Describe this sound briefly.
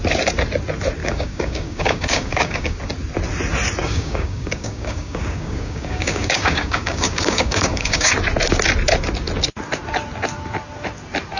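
Kitten suckling on a milk bottle's teat: a stream of rapid small sucking clicks with occasional scraping of paws on the plastic bottle.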